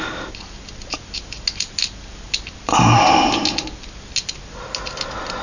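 Small, irregular clicks and taps of a thin metal needle against the tiny metal contacts and plastic housing of a rocker switch as the contacts are worked back into place. A brief murmur of breath or voice about two and a half seconds in.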